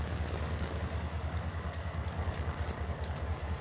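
CSX diesel locomotive rumbling low as it rolls slowly onto a steel girder railroad bridge, with light irregular ticks over a steady hiss.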